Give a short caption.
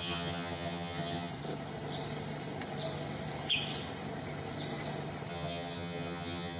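Steady, high-pitched insect drone.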